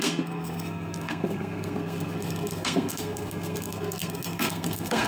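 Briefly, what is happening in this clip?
Plastic and foil sweet wrappers crinkling and tearing as hard candies, toffees and a wafer bar are unwrapped by hand, with scattered sharp clicks and crackles.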